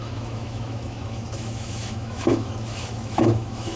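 Low steady hiss with a faint hum, and two soft knocks about a second apart in the second half, as a wooden spatula stirs semolina and dry fruit roasting in ghee in a nonstick pan.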